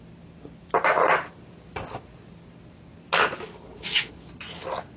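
Short knocks and clatters of small objects handled on a tabletop: an ink bottle seated into a plastic holder, and pens and a paintbrush laid down. A cluster comes about a second in, a single tap near two seconds, then a few more between three and five seconds.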